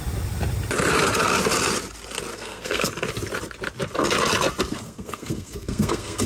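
Plastic wrapping and a cardboard box crinkling and rustling in irregular bursts as a new well pressure tank is unpacked by hand. Before that, a low steady hum stops about a second in.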